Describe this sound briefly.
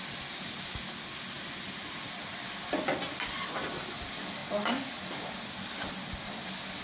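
Chopped tomatoes and wet spice paste sizzling steadily in hot mustard oil in a kadai.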